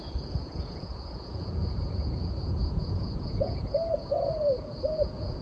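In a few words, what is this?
dove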